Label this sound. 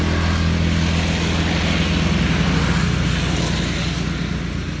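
vehicle engine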